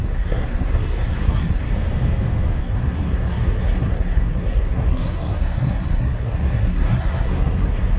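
Steady low rumble of riding aboard the Lucerne City Train, a tourist road train, with a brief high ringing tone about four and a half seconds in.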